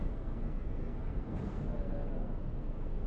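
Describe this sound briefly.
Busy city street ambience.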